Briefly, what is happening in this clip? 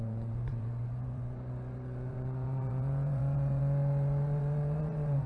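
Mitsubishi Pajero Mini's 660 cc four-cylinder engine heard from inside the cabin, rising in pitch as it accelerates through a gear.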